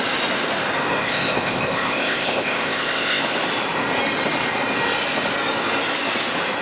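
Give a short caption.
Double-stack intermodal freight cars rolling past at close range: a steady, loud rolling noise of steel wheels on rail.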